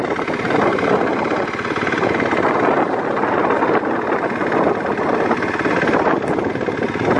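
Small Kawasaki youth dirt bike engine idling steadily, a rapid, even putter.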